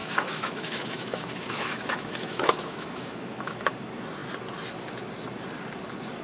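Paper cube template being folded and creased by hand: faint rustling with a few scattered soft crinkles and taps.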